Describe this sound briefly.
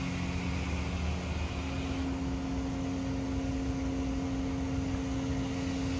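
The 240 hp Cummins ISB in-line six-cylinder diesel of a rear-loader garbage truck running steadily at idle while driving the body's hydraulics, which lower the tailgate.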